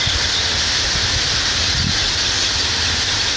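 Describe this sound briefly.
Steady outdoor evening ambience: an even high hiss with a few faint bird calls and occasional low thumps.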